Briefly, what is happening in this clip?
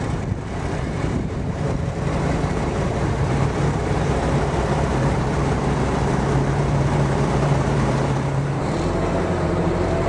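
Mack CV713 Granite roll-off truck's 335 hp Mack diesel engine running with a steady low drone.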